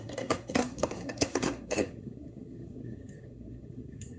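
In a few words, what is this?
handling noise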